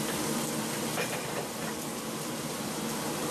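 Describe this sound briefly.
Meat and vegetables sizzling steadily on a Stone-Ware electric grill, over the steady rush and hum of a fan, with a couple of light utensil clicks.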